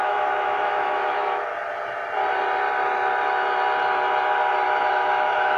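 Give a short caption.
Sound decoder in an HO scale Walthers Mainline SD70AcE model locomotive sounding its horn in the grade-crossing pattern: long, long, short, long.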